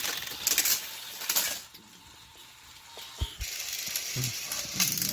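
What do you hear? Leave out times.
Battery-powered motorised toy train engines whirring as they run on plastic track.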